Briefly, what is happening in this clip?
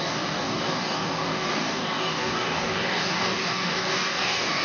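Freshly overhauled heavy multi-cylinder engine running steadily on a test stand, a loud even hum.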